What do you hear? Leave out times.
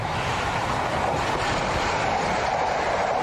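Passenger train passing at speed on the track close by.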